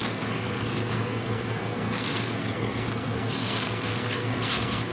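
Tissue paper rustling in a few bursts as a gift bag is unpacked, over a steady low hum of the van.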